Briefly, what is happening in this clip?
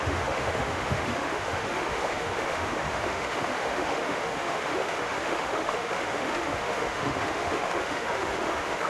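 Small trout stream rushing and splashing over rocks: a steady, unbroken rush of running water.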